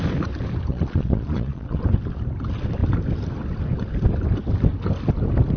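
Wind buffeting the microphone over choppy water, with small waves slapping and splashing irregularly against a moving kayak's hull.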